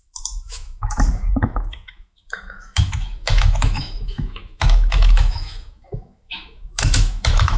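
Typing on a computer keyboard: many quick key clicks in uneven runs, with short pauses between them.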